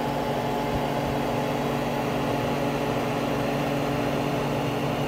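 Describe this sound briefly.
Steady low hum made of several held tones under an even hiss: background room noise with no events.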